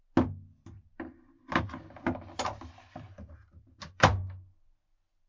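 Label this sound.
running water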